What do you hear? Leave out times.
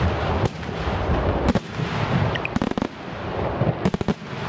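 Daytime fireworks barrage.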